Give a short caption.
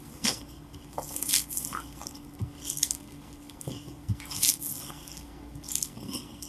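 Plastic cling wrap crinkling and rustling in irregular bursts as crumbly kinako dough wrapped in it is folded and pressed flat under a wooden rolling pin on a wooden board.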